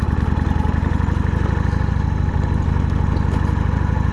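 Harley-Davidson Sportster's air-cooled V-twin running at low, steady revs, its firing pulses closely spaced and even, as the motorcycle rolls slowly along a gravel drive.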